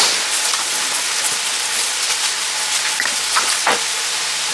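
A few light knocks and clicks from hands working parts inside the grille opening of a car, over a steady hiss. The clicks come just after the start and three times between about 3 and 4 seconds in.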